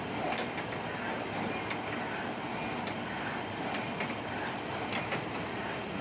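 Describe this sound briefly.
Diesel machinery running steadily while fresh concrete pours down a chute into a steel tremie hopper on a bored-pile casing, with scattered rattling clicks.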